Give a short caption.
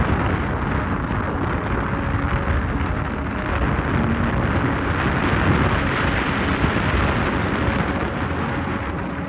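Wind buffeting the microphone over the low rumble of a vehicle travelling along a road, a steady noisy hiss and rumble that never stops.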